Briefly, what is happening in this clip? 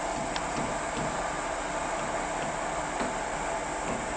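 Steady fan-like whirr and hum of a WAP-7 electric locomotive's cooling blowers as it hauls a passenger train slowly toward the listener.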